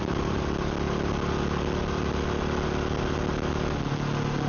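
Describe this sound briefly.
Motorcycle engine running steadily while riding.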